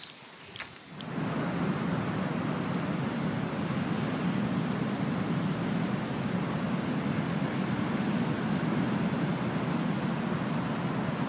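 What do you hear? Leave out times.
Outdoor ambience.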